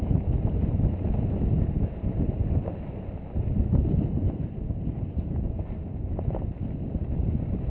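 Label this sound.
wind noise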